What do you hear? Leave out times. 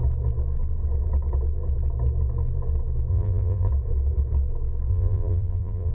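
Truck driving through deep snow: a steady low rumble of the engine and tyres pushing through the snow.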